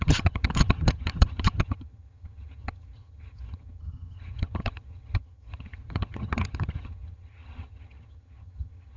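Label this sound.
camera handling noise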